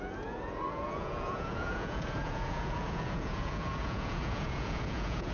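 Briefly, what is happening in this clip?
Tesla Roadster 2.0's electric motor whining up in pitch as the car accelerates hard from a standstill, over loud tyre and wind noise.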